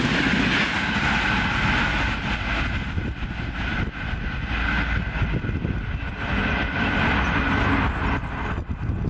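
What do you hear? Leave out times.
Intercity passenger coaches rushing past at speed, their wheels clattering over the rails.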